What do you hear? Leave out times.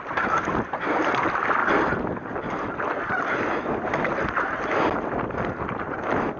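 Double-bladed kayak paddle strokes splashing into and out of river water, alternating sides in a steady racing rhythm, with wind buffeting the head-mounted camera's microphone.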